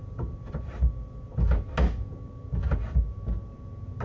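Knocks and thuds of cookware and utensils being handled on a kitchen counter and stovetop, several separate strikes with the loudest about two seconds in, and a short rush of noise near the end.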